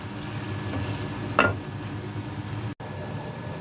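Mutton pieces and ground spices frying in oil in a pan, a steady sizzle, stirred with a wooden spatula: the masala being browned (bhunai) with the meat before water goes in. The sound cuts out for an instant near three seconds in.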